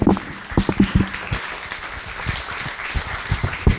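A few irregular sharp clicks and knocks over low, steady room noise. The loudest pair comes near the end.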